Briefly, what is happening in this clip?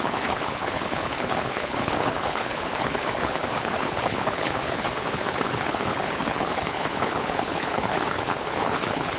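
Steady rain falling on a palm-leaf thatch roof and the surrounding leaves: an even, unbroken rain sound with no thunder.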